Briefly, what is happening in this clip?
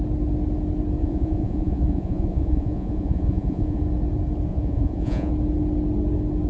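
A ferry's diesel engines running steadily, heard on board as a constant low drone with an unchanging hum.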